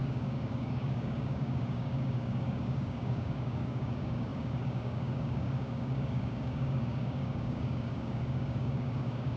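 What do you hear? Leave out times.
Steady low machine-like hum with a faint higher tone held throughout, not changing in level.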